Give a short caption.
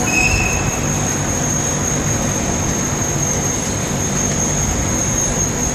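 Small 6 W, 8-inch solar-powered DC fan running: a steady high-pitched whine over a low, even rumble.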